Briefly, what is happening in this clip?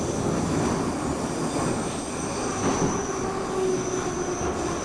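Moscow Metro train heard from inside the carriage, running through the tunnel with a steady roar of wheels on rails.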